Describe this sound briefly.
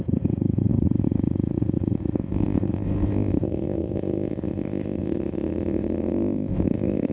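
Off-road vehicle's engine running while riding through soft sand.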